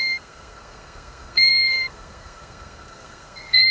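European golden plover calling: a single steady whistled note, repeated three times about two seconds apart.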